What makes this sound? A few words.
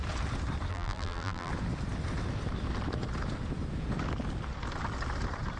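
wind noise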